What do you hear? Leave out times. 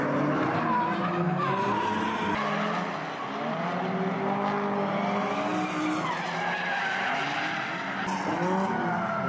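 Several drift cars' engines revving up and down at once as the cars slide around the track, over the hiss of skidding tyres.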